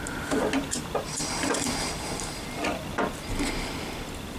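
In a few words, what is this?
screwdriver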